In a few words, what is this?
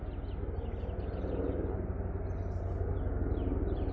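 helicopter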